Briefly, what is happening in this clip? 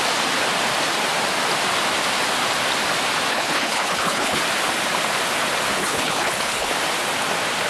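Steady rushing of a mountain stream flowing over rocks, an even hiss at a constant level.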